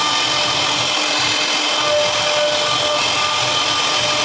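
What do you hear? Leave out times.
CNC router spindle running steadily while its bit carves into a wooden panel: a continuous hiss of cutting with a whine whose strength wavers as the cut goes on.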